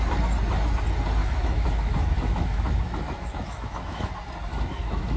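Komatsu D60P crawler bulldozer's diesel engine running, with the rattling clatter of its steel tracks as the dozer reverses. The sound dips a little past the middle and then comes back up.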